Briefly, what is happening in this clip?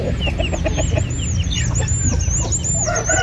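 A flock of chickens clucks and squabbles as they crowd in at feeding time.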